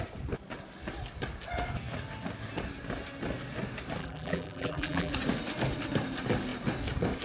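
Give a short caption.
Running footsteps slapping on a stone-paved street: quick, irregular strikes that grow louder as runners come closer. Voices are heard at times.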